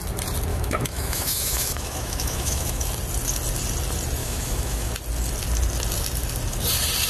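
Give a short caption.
Balut eggs topped with chili garlic oil sizzling and crackling on a charcoal grill.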